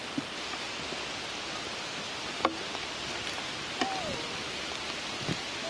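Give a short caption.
Steady rain falling on leaves and stone.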